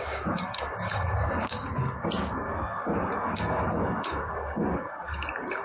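Fingers mixing and squeezing water-soaked rice (panta bhat) in a steel plate: wet squishing and sloshing, with scattered light clicks throughout.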